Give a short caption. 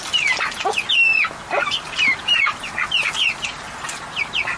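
A flock of chickens chirping and clucking.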